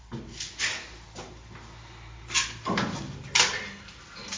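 A string of irregular sharp knocks and scuffs, about eight of them, the loudest about two and a half and three and a half seconds in, over a low steady background rumble.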